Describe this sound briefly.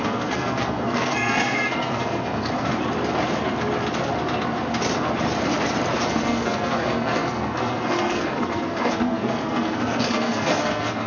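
Bus driving along a country road, heard from inside the cabin: steady engine and road noise with frequent rattles and clicks from the interior.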